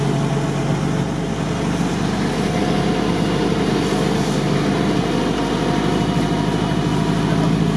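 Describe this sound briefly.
Off-road vehicle engine running steadily under load while being recovered from swamp mud. It drops back briefly.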